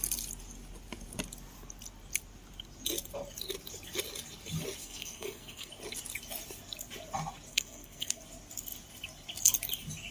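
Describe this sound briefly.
Crisp potato chips, Calbee Honey Butter, being bitten and chewed, with many irregular sharp crunches throughout.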